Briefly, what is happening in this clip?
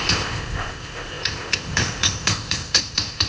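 Small hammer tapping a steel punch on a metal piece laid on a steel bench anvil.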